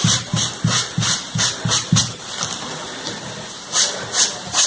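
Small foam sponge on a stick dabbing and rubbing paint through a plastic stencil onto EVA foam, about three quick strokes a second. The strokes pause briefly in the middle and then pick up again near the end.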